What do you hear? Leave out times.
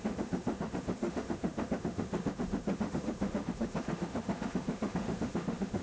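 BR Standard Class 7 'Britannia' two-cylinder Pacific steam locomotive working a train, heard from behind the engine: rapid, steady exhaust beats with rail noise.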